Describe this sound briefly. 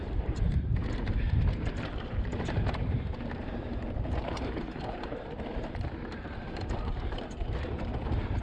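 2020 Vitus Sommet CRS full-suspension mountain bike riding down a dirt singletrack: tyres rolling over dirt, with many small clicks and rattles from the bike over bumps. Steady wind rumble on the chest-mounted action camera's microphone.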